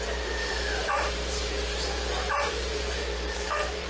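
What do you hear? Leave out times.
A small dog barking.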